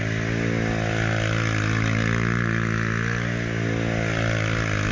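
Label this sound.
ATV engine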